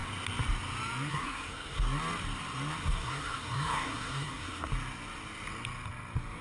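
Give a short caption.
Snowmobile engine running under load, its revs rising and falling as the sled rides over rough, tracked snow, with frequent knocks and bumps from the sled.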